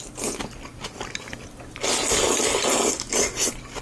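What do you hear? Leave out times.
A person eating rice noodles, close-miked. The noodles are slurped in three loud bursts.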